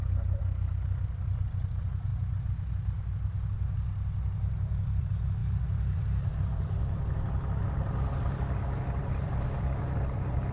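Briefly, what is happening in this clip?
Cessna O-2A Skymaster's push-pull twin piston engines, one in the nose and one pushing from the rear, running at low taxi power with their propellers turning.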